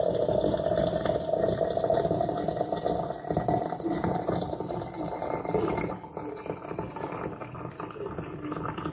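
Hot water poured steadily from a kettle into a teapot of tea, the pour rising slowly in pitch as the pot fills.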